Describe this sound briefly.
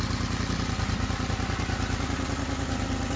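Triumph Bonneville Speedmaster's 1200 cc parallel-twin engine idling steadily.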